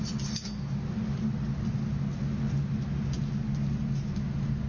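Steady low mechanical drone of kitchen equipment at the grill, with a few faint high ticks in the first second.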